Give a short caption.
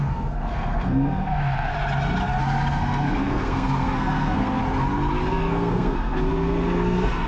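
Ford Mustang drifting: the rear tyres squeal with a steady high tone while the engine revs rise and fall repeatedly under the throttle.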